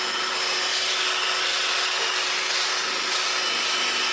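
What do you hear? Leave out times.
Electric rotary polisher running steadily, its buffing pad working on a plastic headlight lens.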